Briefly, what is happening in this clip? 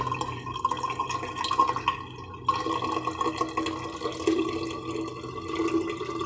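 Watermelon juice poured in a steady stream through a strainer into a tall jar, splashing as the jar fills.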